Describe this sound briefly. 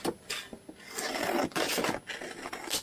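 Scissors snipping through a book page, with paper rustling and crinkling as the sheet is turned and handled. The sound is faint and comes in short, irregular spells.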